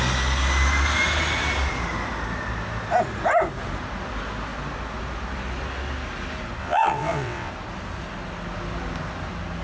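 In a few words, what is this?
dog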